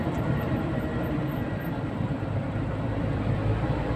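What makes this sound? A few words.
road traffic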